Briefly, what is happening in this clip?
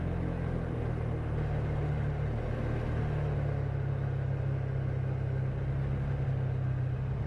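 ATV engine running steadily while riding along the trail, its note stepping up and down as the throttle and speed change.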